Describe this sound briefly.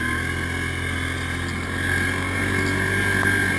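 ATV (quad bike) engine running at fairly steady revs while riding through mud, with two sharp knocks.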